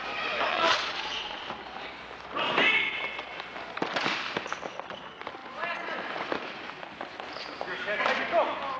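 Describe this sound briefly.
Ball hockey play.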